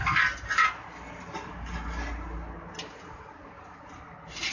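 Old engine oil pouring in a steady stream from the open sump drain into a metal drain pan, with a few metallic clinks in the first second.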